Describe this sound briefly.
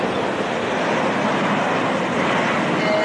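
Steel roller coaster train running along its track, a steady noisy rush, with people's voices mixed in.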